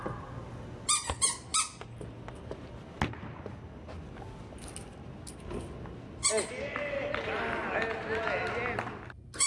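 A football kick-about in a large echoing hall: a few short squeaks and knocks, then a single sharp kick of the ball about three seconds in. In the second half, men shout 'hey' in the hall.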